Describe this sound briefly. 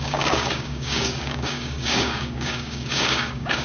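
Soap-soaked sponges squeezed and wrung by hand in a sink of suds.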